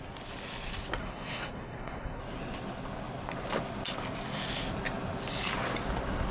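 Crinkly rustling of a small candy packet's wrapper being opened and handled, with a few sharp clicks scattered through.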